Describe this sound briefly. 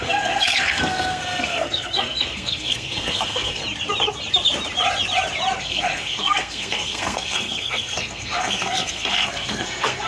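A flock of chickens calling: constant high-pitched peeping and chirping, with a few louder, lower clucks and squawks scattered through.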